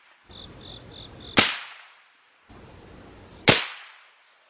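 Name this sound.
rifle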